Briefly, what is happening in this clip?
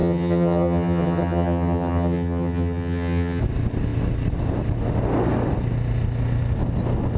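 Suzuki GS500E's air-cooled parallel-twin engine running steadily while the motorcycle cruises at low road speed, with wind noise over it.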